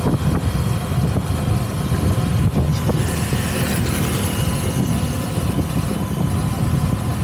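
Steady low engine and road rumble of a vehicle driving through city traffic, with a faint hiss of wind and tyre noise above it.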